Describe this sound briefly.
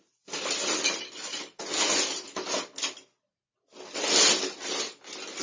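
Hands rummaging through a pile of loose plastic Lego bricks, the pieces clattering and rattling in about five long bouts with short pauses between, in a search for particular pieces.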